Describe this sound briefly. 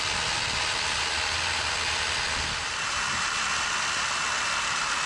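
Circular saw driving a chain-and-bar beam cutter attachment, running at full speed and cutting through a timber with a steady loud buzz.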